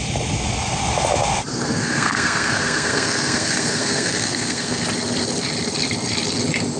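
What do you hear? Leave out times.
Carbonated lemon-lime soda poured from a plastic bottle into a plastic measuring cup.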